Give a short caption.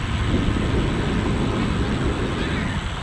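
Steady wind rumble on the microphone with tyre hum from a bicycle rolling along pavement.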